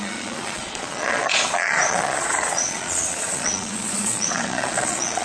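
Puppies growling low and steady at play, with a louder sharp yelp about a second in.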